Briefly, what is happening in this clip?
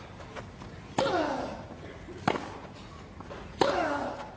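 A tennis rally on a grass court.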